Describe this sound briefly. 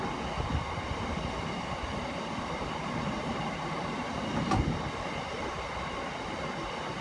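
Freight train of loaded cement tank wagons rolling past through a station: steady wheel-on-rail noise with a faint high ring, and a few sharp knocks over the rails.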